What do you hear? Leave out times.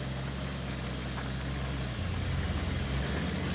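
Nissan Patrol 4WD's engine running at low revs as the vehicle crawls slowly along a muddy track.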